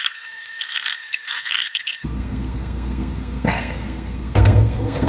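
Oil-soaked paper towel scratching and crinkling as a new stainless steel frying pan is wiped of its black polishing-compound residue: a run of short scrapes for about three seconds, then a louder knock near the end.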